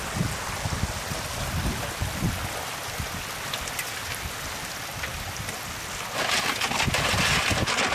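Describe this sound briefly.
Steady watery hiss with wind rumbling on the microphone.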